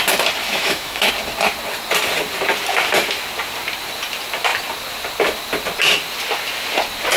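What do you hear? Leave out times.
Baling wire being twisted to tie wire lath together.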